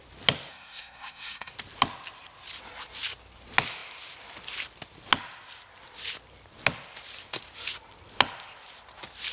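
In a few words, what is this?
axe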